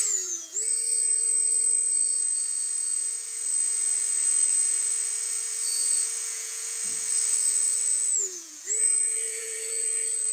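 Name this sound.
drill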